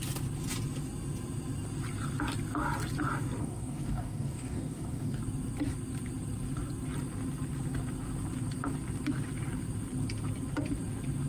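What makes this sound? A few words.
ladle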